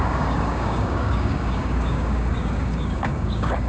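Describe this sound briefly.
Outdoor ambience.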